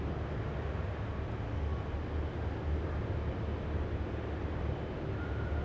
Atmosphere mid tunnel under Southwark Bridge, Queen Street Place, London, UK - Midtunnel under Southwark Bridge, atmosphere, 2 joggers
Utterly constant sonic atmosphere of the foot tunnel under Southwark Bridge. There are some nice historic pictures of the bridge and the area in tiles on the walls. The distant bleeps are from the City of London waste site nearby. Two lunchtime joggers and a woman with a dog pass during the recording.
England, United Kingdom